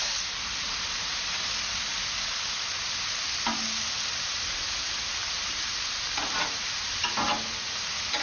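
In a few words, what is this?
griddle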